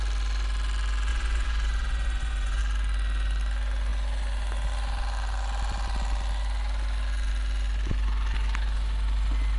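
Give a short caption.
Small handheld electric face device running against the cheek, a thin whine that wavers slightly in pitch as it is moved, over a steady low hum.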